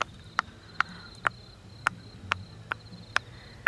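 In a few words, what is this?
pop-it toy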